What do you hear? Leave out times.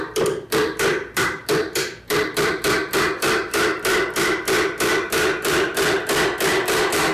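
Claw hammer driving a nail through a fence clip into a rough-lumber wooden marten box.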